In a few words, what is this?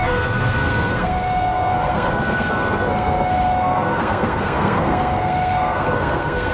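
crossing alarm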